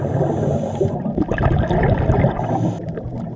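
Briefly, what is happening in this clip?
Underwater sound of a scuba diver's regulator breathing.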